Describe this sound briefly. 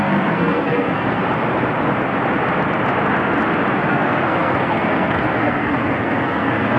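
Steady rushing noise of street traffic, with a low engine hum that fades in and out.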